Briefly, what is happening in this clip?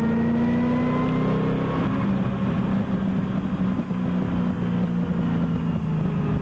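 The 327 cubic-inch Chevrolet small-block V8 of a 1971 Datsun 240Z, heard loud from inside the cabin while it is driven on a racetrack.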